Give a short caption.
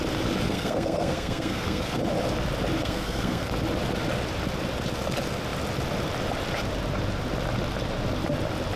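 Shallots and jaggery syrup boiling hard in a clay pot, a steady bubbling hiss.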